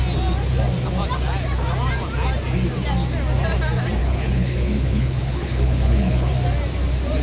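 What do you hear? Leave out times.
A waterfall tour boat's engine droning low and steady under a crowd of passengers chattering on deck, with a constant rushing noise of water and wind over it.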